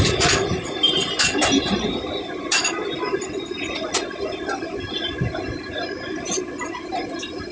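Kachoris frying in a large karahi of oil, a faint steady sizzle, with a few sharp clinks over it; the loudest clink comes about two and a half seconds in.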